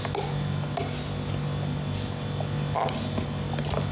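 Steady low electrical hum with a few faint clicks and soft handling noises, one of them about three seconds in.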